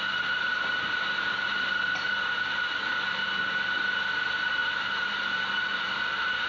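Electric espresso coffee grinder running, a steady motor whine over an even grinding hiss that does not change.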